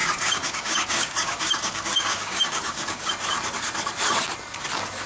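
Broad nib of a Montblanc Meisterstück 144 fountain pen scratching across paper in short, irregular strokes as cursive letters are written.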